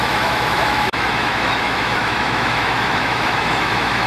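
Steady rushing noise of a building fire being fought with hoses, with a low engine-like rumble beneath; the sound cuts out briefly about a second in.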